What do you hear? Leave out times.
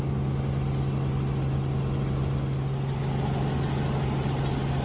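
Helicopter in flight heard from inside the cabin: a loud, steady drone of rotors and turbine engine with a constant low hum.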